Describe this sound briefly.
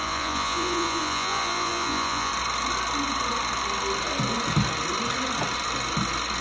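Low, steady hiss with a constant thin high whine.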